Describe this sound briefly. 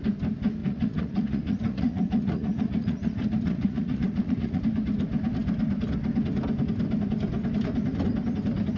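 7¼-inch gauge miniature steam locomotive running along the track with a steady rumble from the footplate.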